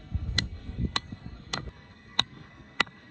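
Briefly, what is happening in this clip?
Steady background noise.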